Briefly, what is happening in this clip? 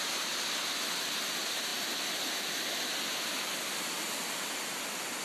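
The River Sid in flood, fast floodwater rushing over and around a small submerged footbridge: a steady, even rushing of water.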